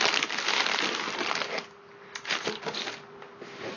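Plastic packaging bag crinkling and rustling as it is pulled off a new mixer in its carton. It is loudest and continuous for about the first two seconds, then comes in a few short rustles.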